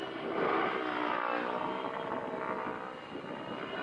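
Radio-controlled 3D aerobatic helicopter in flight, its rotor and motor whine rising and falling in pitch as it manoeuvres, loudest about a second in.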